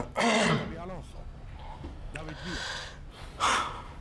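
A man's gasps and breaths, without words. A loud breathy gasp with a short voiced edge comes about half a second in, softer breathing follows through the middle, and another sharp breath comes near the end.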